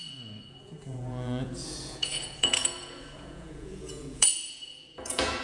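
Hammer blows on a steel tool used like a caulking tool, driving down a bent sheet-metal drum switch cover on a heavy steel table. Sharp metallic clinks ring briefly: a quick run of three or four about two and a half seconds in, a single one around four and a half seconds, and another near the end.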